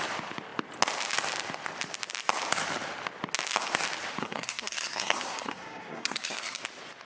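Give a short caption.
Many fireworks and firecrackers going off at once: an almost unbroken crackle of overlapping bangs and pops.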